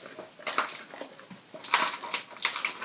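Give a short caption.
Dog chewing and gnawing.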